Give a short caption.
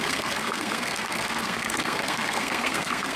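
Shallow rocky stream flowing and trickling over stones, a steady rush with small scattered ticks of water.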